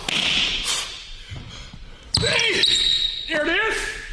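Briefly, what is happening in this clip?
Basketball bouncing repeatedly on a hardwood gym court, in irregular strokes that ring in a large hall, with men's voices in between.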